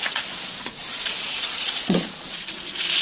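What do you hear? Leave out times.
Water splashing and trickling in a metal bucket as a kokedama moss ball is dipped into it to soak, with scattered small knocks and drips.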